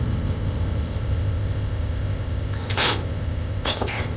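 Steady low electrical hum, with faint short scrapes of tangram pieces being slid and set down on a wooden board about three seconds in and again near the end.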